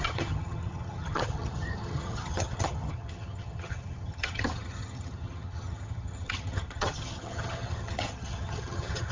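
Skateboard rolling on concrete with a steady low rumble from its wheels. About a dozen sharp clacks come from the board striking the ground as tricks are tried and landed, the loudest about three quarters of the way through.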